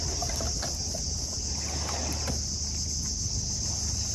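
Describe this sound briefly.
Steady high-pitched insect chirring, like crickets, over a low outdoor rumble, with a few faint soft knocks and rustles.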